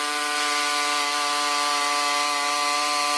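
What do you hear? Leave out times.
Bandsaw mill running as its blade cuts into a hardwood burl log.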